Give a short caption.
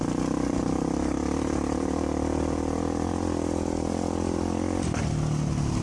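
Voge 300 Rally's single-cylinder engine under way on a dirt track, its revs rising and falling many times over the run.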